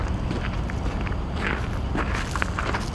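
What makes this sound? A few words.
footsteps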